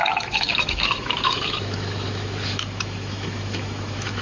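A dark drink poured from a bottle into a tall glass, splashing and filling, the pour ending just under two seconds in. After it a low steady hum remains, with a couple of light clicks.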